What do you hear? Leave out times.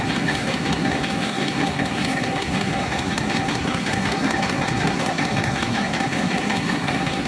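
Semi-automatic napkin paper folding machine running steadily: a fast, even mechanical clatter over a steady whine.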